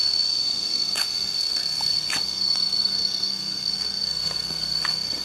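Insects trilling steadily on one unbroken high note, with a couple of faint clicks.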